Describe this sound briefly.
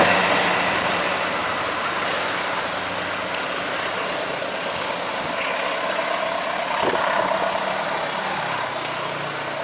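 Passenger coaches of a train rolling past on the rails.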